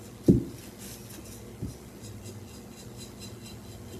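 Paintbrush bristles dry brushing paint onto a ceramic figurine, faint quick scratchy strokes on the ceramic. A low thump about half a second in and a softer one near two seconds.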